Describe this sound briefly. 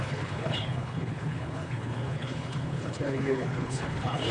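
Steady low rumble of road traffic, with faint voices in the background and a few light clicks.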